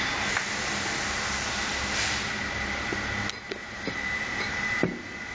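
Steady machine noise with a thin, high, steady whine, and a sharp knock about four and a half seconds in.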